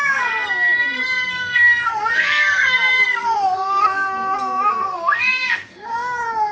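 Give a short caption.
Two domestic cats, a black-and-white and an orange-and-white, yowling at each other in an aggressive standoff: long drawn-out yowls that rise and fall in pitch and overlap.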